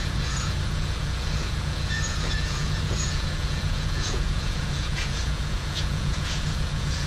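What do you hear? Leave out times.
A rope-and-pulley hardtop hoist (a gambrel and pulley hoist) lowering a car's hardtop on a sling.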